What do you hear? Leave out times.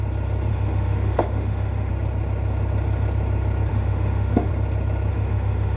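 Vertical hydraulic log splitter working through a log, its drive engine running steadily underneath.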